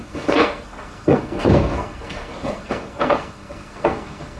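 Clunks and knocks of heavy metal tools being handled and set down on a bench. The loudest is a heavy thud about one and a half seconds in.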